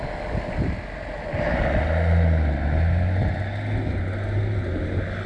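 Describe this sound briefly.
Low engine rumble with wind buffeting the microphone.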